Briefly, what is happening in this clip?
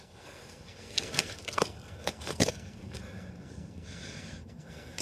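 Mirror carp thrashing on an unhooking mat.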